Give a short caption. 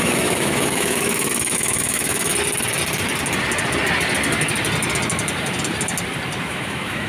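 Street traffic and a motor vehicle's engine running steadily while moving.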